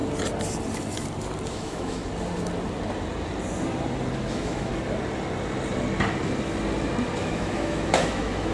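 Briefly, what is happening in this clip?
Steady low machinery hum with a few steady tones in it, broken by a handful of light clicks and knocks.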